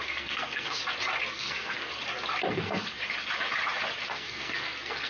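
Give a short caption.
Whole fish frying in hot oil in a pan, sizzling with dense crackling and popping.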